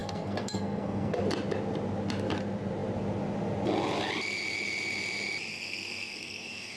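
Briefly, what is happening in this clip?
Electric mini chopper grinding shallot, chilli and garlic.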